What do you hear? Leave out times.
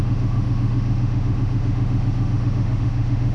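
1958 Dodge Coronet Lancer's V8 engine idling steadily.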